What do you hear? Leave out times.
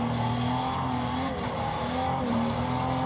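Modified off-road 4x4's engine revving hard as it strains to climb a steep dirt bank.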